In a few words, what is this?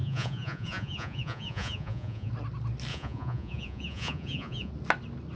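cleaver chopping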